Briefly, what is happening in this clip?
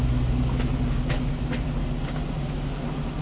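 Jeep Wrangler JK with manual transmission crawling slowly over a rocky dirt trail, heard from inside the cabin.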